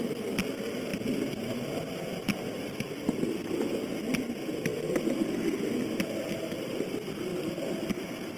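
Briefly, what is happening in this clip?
Running noise of an H0 model locomotive's electric motor and gearing, heard close up from an onboard camera as the train rolls along the track.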